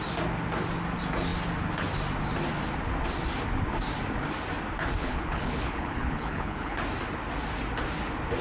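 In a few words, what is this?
squeegee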